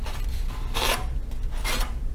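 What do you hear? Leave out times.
Paper towel wiping and scrubbing the bare sheet-metal floor of a PC tower case in a run of short rubbing strokes.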